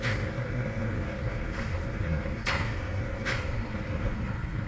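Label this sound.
hand tools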